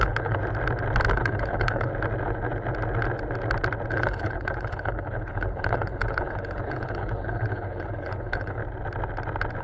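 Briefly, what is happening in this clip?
Motorcycle running at road speed with wind noise, heard from a camera mounted on its rear bag. Frequent short knocks and rattles come from the camera shaking on its mount.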